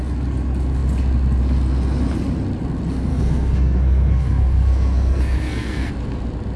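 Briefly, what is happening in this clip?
Steady low droning hum of background machinery in a hangar.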